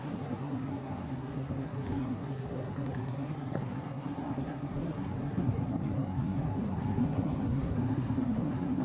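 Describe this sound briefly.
Engines of a Scandlines passenger and car ferry droning as the ship passes close by, a steady low hum that grows gradually louder as it draws near.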